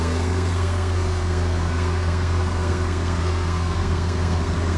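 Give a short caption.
Heavy diesel farm machinery running steadily with a deep drone.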